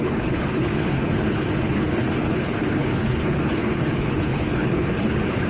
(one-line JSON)
{"title": "wind energy plant, Candal, Portugal, entrance door - windenergyDoor", "date": "2012-07-21 09:50:00", "description": "shotgun att the entrance door of the tower", "latitude": "40.84", "longitude": "-8.18", "altitude": "1098", "timezone": "Europe/Lisbon"}